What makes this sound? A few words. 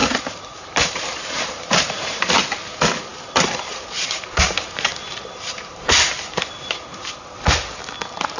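strikes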